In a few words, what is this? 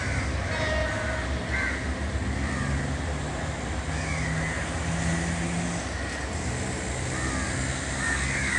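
crow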